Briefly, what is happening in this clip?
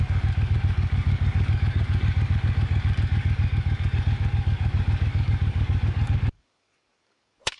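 Cruiser-style motorcycle engine running as the bike is ridden past, with a loud, even low exhaust beat and a few rises in revs.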